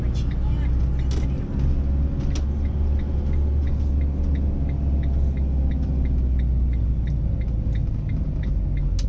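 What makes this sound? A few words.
motorhome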